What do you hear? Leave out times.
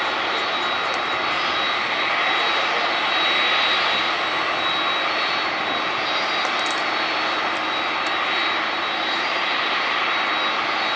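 Jet airliner engines running steadily: a constant rush with a thin, unchanging high whine over it.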